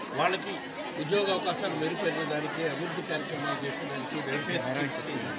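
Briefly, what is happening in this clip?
Speech: a man talking to a bank of press microphones, with other people's voices chattering around him.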